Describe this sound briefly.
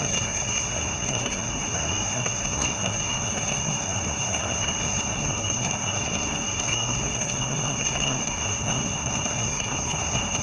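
Steady insect chorus.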